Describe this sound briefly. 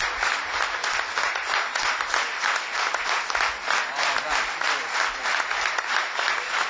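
Large audience applauding, dense sustained clapping with crowd voices mixed in.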